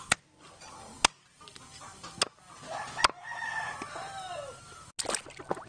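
A cleaver-like knife chopping meat and bone on a wooden chopping block: four sharp chops about a second apart. A rooster crows in the background midway through, and near the end water sloshes in a basin as the chopped pieces are washed.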